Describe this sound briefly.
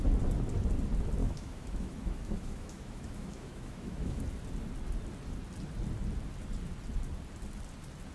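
Steady rainfall with rolling thunder.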